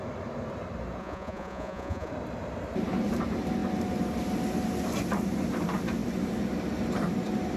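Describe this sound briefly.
JCB backhoe loader's diesel engine running steadily under load, with irregular knocks and scraping as the bucket digs into dirt and stones.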